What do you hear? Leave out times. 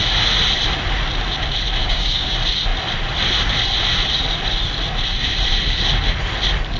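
Wind rushing over the microphone of a camera carried on a horse moving fast across a field, with a steady rumble and frequent thuds from the hooves and the ride.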